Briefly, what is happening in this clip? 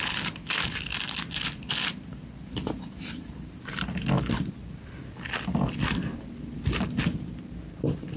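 Thin clear plastic sheet crinkling and rustling in irregular bursts as it is peeled back and laid over a flattened banana.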